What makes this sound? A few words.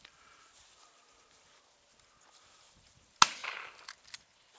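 gunshot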